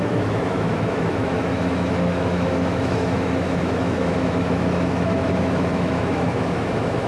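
Steady road and engine noise of a car driving along at speed, heard inside the cabin, with a low hum holding a steady pitch.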